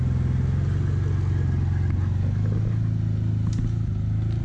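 An all-terrain vehicle engine running close by, a steady low hum whose pitch shifts a little partway through, with a few light ticks near the end.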